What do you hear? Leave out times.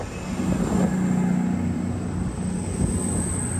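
Voyager diesel multiple unit drawing into the platform and standing with its underfloor diesel engines running, a steady low engine hum over the rumble of the train.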